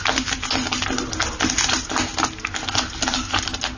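A plastic spice packet crinkling as coriander powder is shaken out of it, with many short, irregular crackles.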